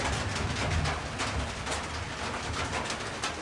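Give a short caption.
Low, repeated cooing of pigeons, with scattered light ticks and taps.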